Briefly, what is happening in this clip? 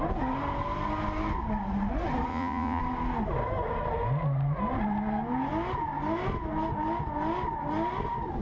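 In-cabin sound of an 800 hp Nissan S15 Silvia drift car being driven hard through a drift: the engine revs up and down again and again, with tyre squeal.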